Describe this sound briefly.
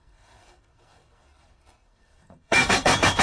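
Wooden-framed sand riddle knocking and rattling on steel rails as it is shaken rapidly back and forth while sifting foundry molding sand.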